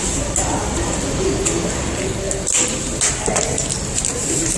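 A cat crunching dry kibble from a plate: a few sharp, separate crunching clicks, the loudest about two and a half seconds in.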